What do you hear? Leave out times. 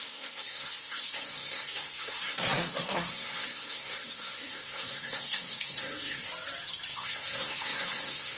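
Tap water running steadily into a stainless steel kitchen sink while dishes are washed.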